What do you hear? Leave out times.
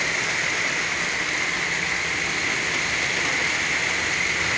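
Heavy rain pouring steadily during a thunderstorm, an even, unbroken hiss.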